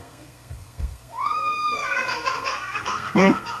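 A young child's high-pitched voice: one high call about one and a half seconds in that rises, holds and falls, then softer babbling. A low 'hmm' comes near the end.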